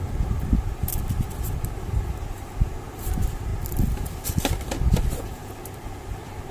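Handling noise of a phone charger, its coiled USB cable and the cardboard box tray: soft low bumps throughout, with a few sharp clicks, the strongest about four and a half seconds in.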